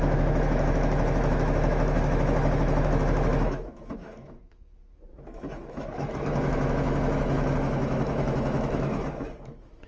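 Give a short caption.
Juki computerised sewing machine stitching elastic onto fabric.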